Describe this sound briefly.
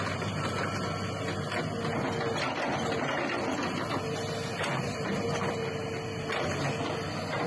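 Kobelco SK210 tracked excavator working: its diesel engine running steadily under load with a constant hum, while the bucket dumps and pushes soil on a heap, adding repeated knocks, clatters and the rush of falling earth.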